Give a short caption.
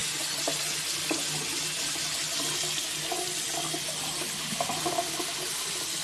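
Water running from a bathroom sink tap and splashing over a puppy held under the stream.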